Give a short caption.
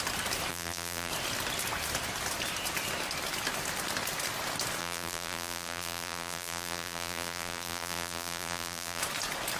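Steady rain falling, dotted with many sharp ticks of drops hitting surfaces.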